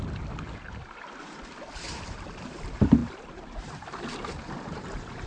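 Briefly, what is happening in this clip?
Wooden canoe being paddled through a narrow marsh creek: water swishing along the hull and paddle, with wind gusting on the microphone.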